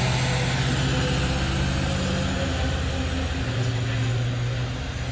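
Large mining haul truck's diesel engine running with a steady low note as the truck drives along.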